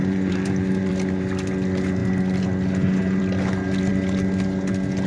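Small fishing boat's engine running at a steady low speed, an even hum, with scattered small splashes and knocks from oars and poles working the water.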